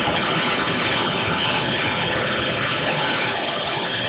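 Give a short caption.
LT300 horizontal band sawmill cutting lengthwise through a log, the saw head advancing along it. The blade and drive motor give a steady, loud whine with a continuous rush of sawing.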